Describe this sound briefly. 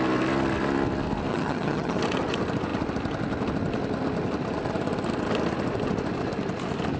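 Motor scooter engine running while being ridden along a rough dirt track, with road and wind noise.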